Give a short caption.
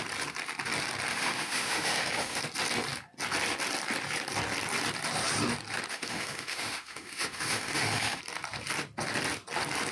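Plastic mailer bag crinkling and crackling as it is pulled open and unwrapped by hand.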